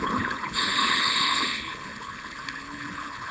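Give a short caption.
Scuba diver breathing underwater through a regulator.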